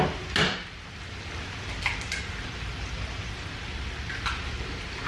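Raw egg knocked twice against a kitchen countertop to crack it: two sharp taps about half a second apart, followed by a few faint light ticks.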